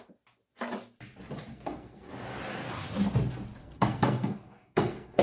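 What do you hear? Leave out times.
Unboxing handling noise: hard plastic vacuum accessories knocked down onto a wooden table, a string of clunks.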